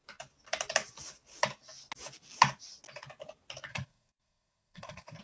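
Computer keyboard keys tapped in quick, irregular runs, with a pause of about a second near the end.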